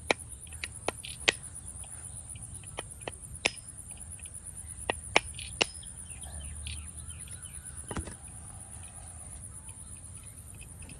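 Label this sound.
hatchet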